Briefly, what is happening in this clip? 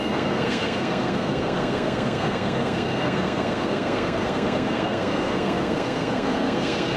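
Vegetable sorting line running: conveyors and a roller sizing table making a steady mechanical din, with a constant low hum and a faint high whine.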